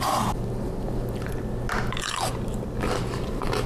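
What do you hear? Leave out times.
Crunchy bites and chewing of a fresh, raw sweet banana pepper: several separate crisp crunches.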